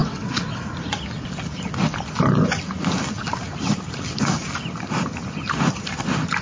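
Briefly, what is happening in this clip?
Wild boar grunting.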